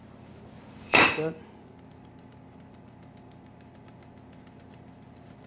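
A single sharp clink of a ceramic ramekin knocking against a plate about a second in, with a brief ringing tail, as the lava cake is turned out. Then faint, light ticking of a spoon tapping a fine-mesh sieve to dust confectioners' sugar over the cake.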